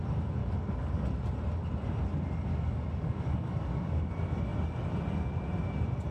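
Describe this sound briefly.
V22 diesel shunting locomotive running steadily along light industrial track, heard from its front platform: a steady low engine drone mixed with wheel and rail noise and wind.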